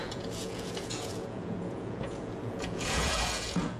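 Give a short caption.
Cups and dishes clinking.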